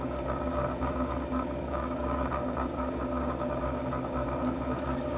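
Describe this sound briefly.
Underwater ambience picked up by a camera housing: a steady low drone with several steady hum tones.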